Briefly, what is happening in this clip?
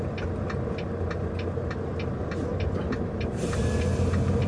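Volvo semi-truck's diesel engine idling, heard in the cab, with the turn signal clicking in an even rhythm while waiting to turn.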